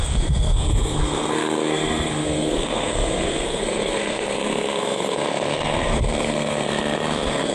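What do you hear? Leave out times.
Propeller and motor of a large radio-controlled Hangar 9 Timber 110 plane flying overhead: its pitch wavers and fades as it moves away.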